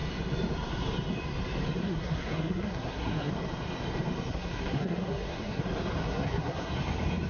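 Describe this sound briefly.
Double-stack intermodal freight train rolling past: a steady, loud rumble and clatter of steel wheels on the rails as the container cars go by.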